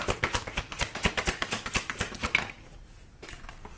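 A deck of tarot cards being shuffled by hand: a rapid run of short card clicks for about two and a half seconds, then a few scattered clicks as the shuffling slows.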